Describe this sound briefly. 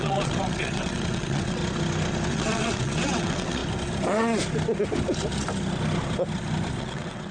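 Small boat's outboard motor running at a steady low speed.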